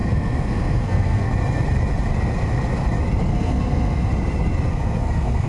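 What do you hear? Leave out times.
2016 Honda CB500XA motorcycle's parallel-twin engine running at a steady cruising speed, under a heavy, constant rumble of wind and tyres on a gravel road. A thin whine that wavers slightly in pitch rides on top.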